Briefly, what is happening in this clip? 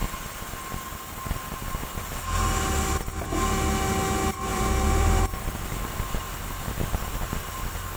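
A sawmill's vertical band saw running steadily with a constant hum.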